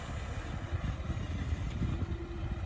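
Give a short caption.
Diesel engine of a loaded dump truck running as the truck moves slowly: a steady low rumble.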